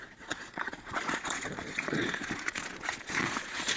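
Cardboard box being handled and opened by hand: rustling and crinkling of cardboard and packing, with many sharp clicks and scrapes, busier from about a second in.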